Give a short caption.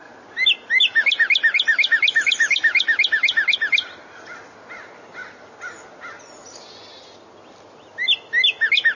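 A bird calling.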